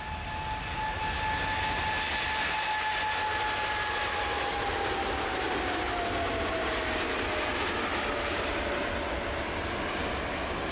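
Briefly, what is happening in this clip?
Boeing 747-8's four GEnx turbofans at take-off thrust on the take-off roll: a steady high whine over a jet roar, both growing louder as the jumbo approaches.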